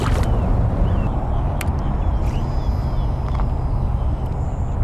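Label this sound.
fish splash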